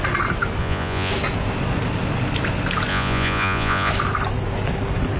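Hot coffee poured from a glass carafe into a cup, a steady trickle of liquid.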